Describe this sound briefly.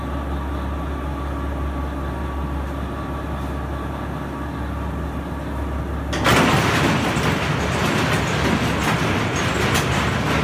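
Underground mine loading machine running with a steady hum.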